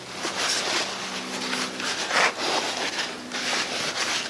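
A blue shop towel wiping the lens of an auto-darkening welding-helmet cartridge: irregular rubbing and swiping strokes, the strongest about halfway through, over a faint steady low hum.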